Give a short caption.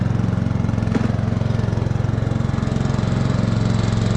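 Ride-on lawn mower's engine running with the blades engaged, very noisy. One cutting blade is barely touching the cutting deck, and the deck rings like a sound box.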